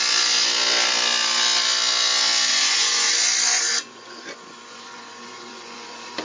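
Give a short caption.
Small wet tile saw's diamond blade grinding through a glass bottle: a loud, steady, high-pitched grinding hiss over the motor's whine.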